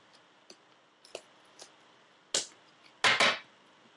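Thick plastic Topps High Tek trading cards clicking and clacking as they are handled and sorted: a few light clicks, then louder clacks about two and a half seconds in, two close together a little after three seconds, and one more near the end.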